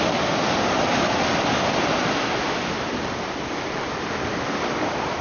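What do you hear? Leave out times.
Ocean surf: small waves breaking and washing up a sandy beach in a continuous rush.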